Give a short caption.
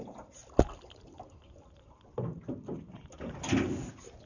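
Handling noise from a hooked peacock bass and its lure over an aluminium boat.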